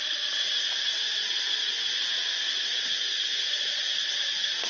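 Steady high-pitched drone of an insect chorus, unbroken throughout, with one sharp click near the end.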